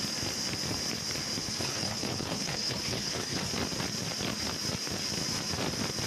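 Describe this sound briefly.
Belt-driven band sawmill powered by an old diesel engine, running steadily while the blade cuts through a log: a constant machine drone under a steady high hiss.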